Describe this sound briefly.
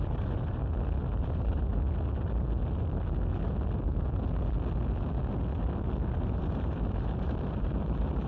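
The Saturn V's five F-1 first-stage engines heard from miles away as the rocket climbs: a loud, steady, unbroken rumble, heaviest in the deep bass, recorded on a small portable tape recorder that dulls the top end.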